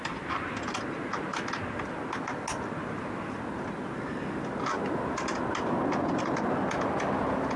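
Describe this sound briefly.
Irregular sharp clicks and light taps from hand work on the underside of a catamaran's deck, in two bursts, over steady background noise.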